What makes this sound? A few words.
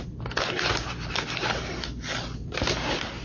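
laundry starch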